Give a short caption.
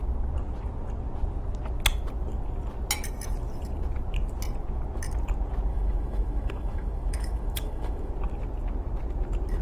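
A person chewing a mouthful of cream pasta with wet, smacking mouth sounds.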